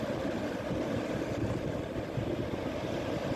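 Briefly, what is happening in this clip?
Sea surf breaking and washing up a sandy beach: a steady, continuous rush of waves.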